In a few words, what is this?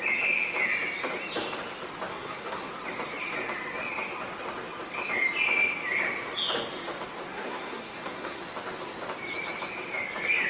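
bird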